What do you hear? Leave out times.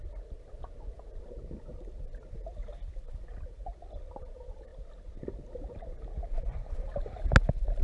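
Muffled underwater sound picked up by a camera in a waterproof housing: a constant low rumble of water with a murky wash above it, broken by a few sharp knocks.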